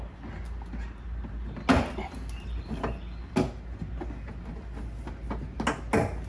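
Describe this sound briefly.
Plastic tabs and clips of a 2017 BMW X4's rear bumper cover snapping and clicking as the cover is pulled back and released. The snaps come irregularly, a dozen or so.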